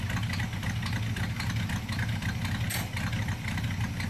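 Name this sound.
truck engine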